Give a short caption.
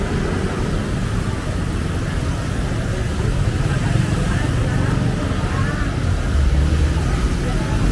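Busy city street ambience: a steady rumble of road traffic passing close by, with passers-by talking.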